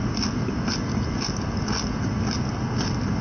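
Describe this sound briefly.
Close-up crunchy chewing of a deep-fried whole char's head.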